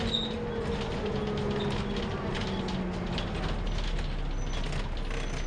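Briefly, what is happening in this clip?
Volvo B7TL double-decker bus on the move, heard from inside the passenger saloon: engine and cooling-fan drone with the whining "screechy hoover" note.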